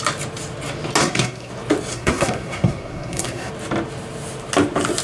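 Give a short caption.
Plastic wrapping being cut and pulled off a clear hard-plastic laptop shell case: irregular sharp clicks and crinkles of the rigid plastic being handled.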